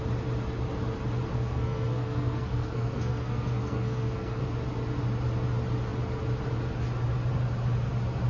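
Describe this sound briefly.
A steady low mechanical hum.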